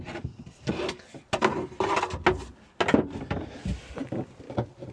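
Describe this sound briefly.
Thin wooden divider board knocking, clicking and scraping against the wooden panels of a storage compartment as it is worked into place: a string of irregular knocks with some rubbing in between.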